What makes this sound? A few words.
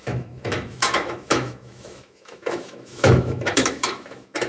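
wrench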